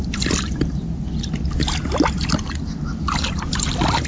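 Shallow lake water sloshing and splashing around a bream held in it by hand for release, with a cluster of sharper splashes near the end as the fish moves at the surface.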